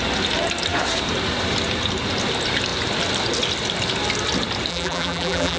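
Filled pancakes deep-frying in a wide pan of hot oil: a steady sizzle peppered with fine crackles.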